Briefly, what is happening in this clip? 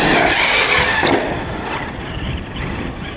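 Losi LST XXL RC monster truck running over dirt.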